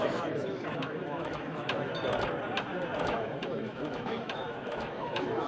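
Crowd chatter with a jukebox's record-changing mechanism clicking several times as it selects and loads a record.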